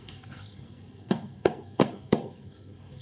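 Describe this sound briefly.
Hands handling a smartwatch and its packaging close to the microphone.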